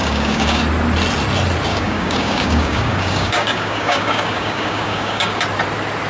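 Hand coffee grinder grinding beans with an uneven low rumble for about three and a half seconds. It stops and is followed by a few sharp knocks and clinks as things are set down on the table.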